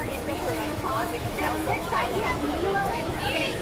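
Chatter of a passing crowd: several people's voices talking at a distance, none of them close.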